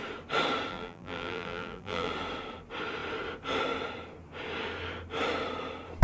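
A person breathing hard in quick, rhythmic gasps, about one breath every three-quarters of a second, as with strain during a set on a weight machine.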